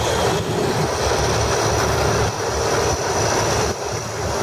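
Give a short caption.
Antique clover huller running, driven by a long flat belt from an antique tractor's engine, with a steady mechanical din throughout.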